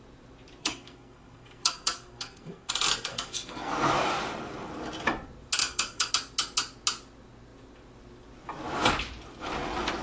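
Morgan Line-O-Scribe proofing press being worked by hand: sharp mechanical clicks as the pressure setting is raised, then the cylinder carriage rolling along the bed with a sliding rumble. A quick run of about five clicks a second follows, and a second roll of the carriage comes near the end.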